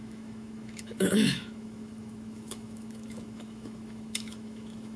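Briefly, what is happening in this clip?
Close-miked chewing of seafood-boil food, with scattered small wet clicks and smacks of the mouth and fingers.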